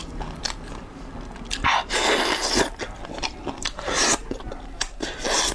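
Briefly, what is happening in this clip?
Close-miked eating of a braised chicken drumstick.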